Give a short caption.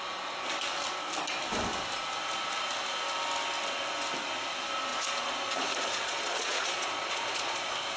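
Roomba robot vacuum running across a hardwood floor with a steady whir.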